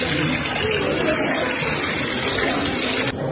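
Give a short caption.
Steady rush of running water, with faint voices of people underneath.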